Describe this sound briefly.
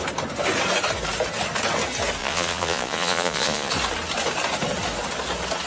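Industrial rotary shredder running under load as it crushes a steel tricycle cart and bicycle frame between its toothed rotors: a steady low machine drone with continual cracking and crunching of metal.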